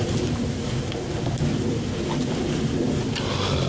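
A low, steady rumble, with a few faint clicks.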